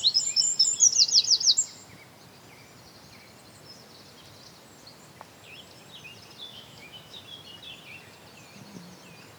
Grange is the largest Neolithic stone circle in Ireland. This recording is on the eastern side of the circle with the microphone facing east. The recording was made under a tree and the loudest bird was sitting above us.